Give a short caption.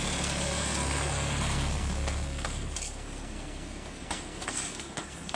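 Class 03 diesel shunter's engine running as it heads a short passenger train toward and past the listener.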